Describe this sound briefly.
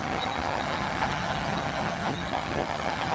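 Shantui DH17C2 crawler bulldozer working.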